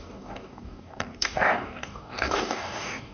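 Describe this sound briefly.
Close-up sounds of a person eating by hand: irregular chewing, lip smacks and wet mouth clicks, with rice and curry squished between the fingers on the plate.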